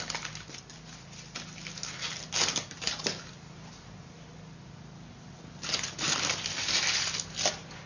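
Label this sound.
paper wrapper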